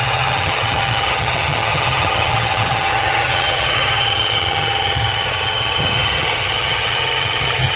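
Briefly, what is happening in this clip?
Makita electric hedge trimmer with a 35 cm blade running unloaded, its motor and reciprocating blades giving a steady, smooth whine.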